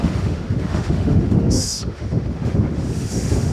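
Wind buffeting the microphone over open water, a rough low rumble, with a short sharp hiss about one and a half seconds in and a softer hiss near the end.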